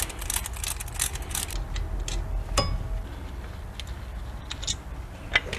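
Scattered light metallic clicks and clinks of a hand wrench and socket working on a new brake caliper while its two bracket bolts are removed, with a few sharper clinks in the second half.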